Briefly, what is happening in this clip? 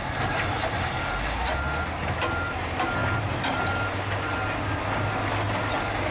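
Heavy diesel earthmoving machinery running under load.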